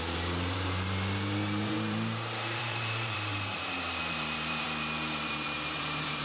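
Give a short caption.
Ford Focus engine running hard on a chassis dyno, its note rising and dropping back several times as it goes up through the gears.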